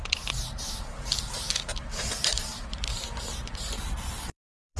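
Aerosol spray paint can hissing in many short bursts of varying length as paint is laid on, briefly cutting out near the end.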